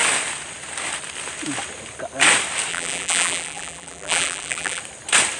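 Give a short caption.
A long-handled hand tool chopping into undergrowth and soil. Brush rustles first.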